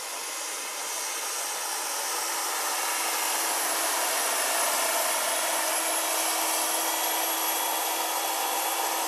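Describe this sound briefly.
Turbine engine and rotors of a 1/8-scale AS-332 Super Puma model helicopter in flight: a steady turbine whine over rotor noise.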